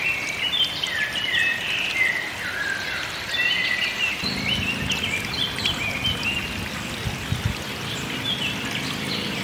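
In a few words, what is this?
songbird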